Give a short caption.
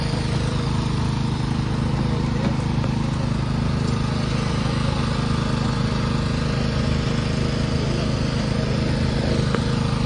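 An engine running steadily at constant speed, a low even drone with no change in pitch.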